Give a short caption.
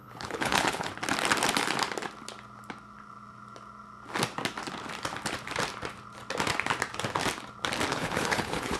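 Metallised plastic chip bag crinkling as it is handled and pulled open.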